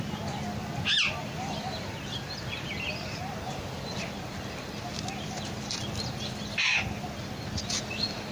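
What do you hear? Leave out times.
A few short, loud bird calls.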